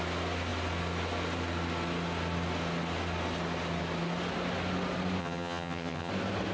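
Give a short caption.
Class 143 Pacer diesel multiple unit's underfloor diesel engines running steadily.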